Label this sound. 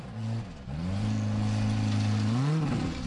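race buggy engine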